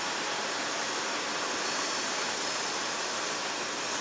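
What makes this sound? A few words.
industrial machine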